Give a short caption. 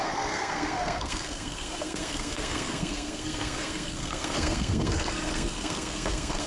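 Mountain bike riding a rocky, rooty singletrack: wind buffeting the helmet-camera microphone, with tyres rumbling and the bike rattling and clicking over roots and rocks.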